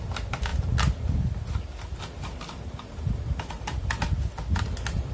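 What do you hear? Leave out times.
Irregular small clicks and taps of a screwdriver and fingers working on the plastic casing of an electric mosquito swatter as its screws are taken out.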